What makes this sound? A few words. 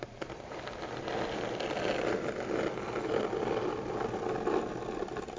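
cardboard box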